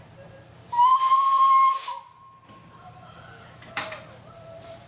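Narrow-gauge steam locomotive whistle giving one steady blast of about a second with steam hissing through it, sounded as the right-away signal for departure. A shorter, fainter sharp sound follows about three seconds later.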